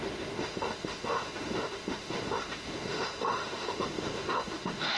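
Felt-tip marker writing on paper: faint, short scratching strokes, with a brief louder rush just before the end.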